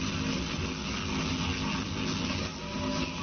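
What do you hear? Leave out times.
Tesla coils discharging.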